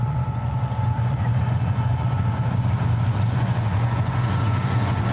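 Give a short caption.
A BNSF GE ET44C4-led diesel freight consist approaching and passing.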